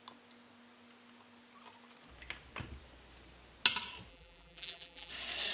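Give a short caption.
Scattered clicks and light knocks of kitchen handling as cooked pork ribs are lifted out of an Instant Pot's stainless inner pot onto a foil-lined baking sheet.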